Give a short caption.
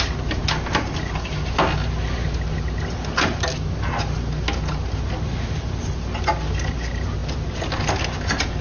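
Scattered clicks, taps and light rattles of hands handling cables, connectors and parts inside an open desktop computer's metal case.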